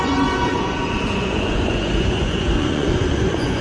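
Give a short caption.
High Capacity Metro Train electric multiple unit pulling out of the station, its carriages rolling past with a steady rumble.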